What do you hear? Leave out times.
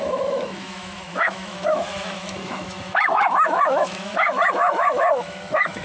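Hovering camera drone's propellers humming steadily close by.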